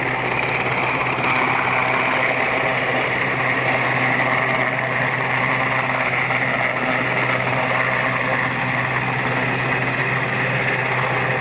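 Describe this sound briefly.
Westland Sea King search-and-rescue helicopter hovering, its rotor and twin turboshaft engines making a loud, steady din with a high whine.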